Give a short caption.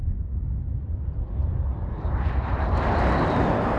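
Cars accelerating hard from a standing start in a drag race on a runway.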